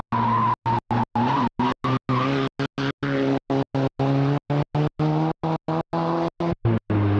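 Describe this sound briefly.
Rally car engines revving hard through tight bends, one car after another, the revs rising and falling as they brake and accelerate.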